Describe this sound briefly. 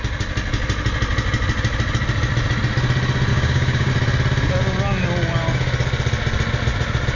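Small single-cylinder gas engine on a Central Machinery vibratory plate compactor, freshly pull-started with the choke on and running steadily at idle.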